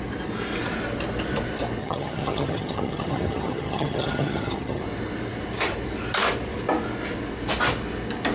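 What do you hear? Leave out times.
1908 Stanley Victor No. 741 vise worked by hand: faint clicks and scrapes as its screw and sliding handle are turned.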